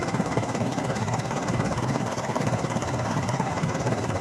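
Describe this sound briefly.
Aircraft engine noise: a steady rushing roar with a faint high whine.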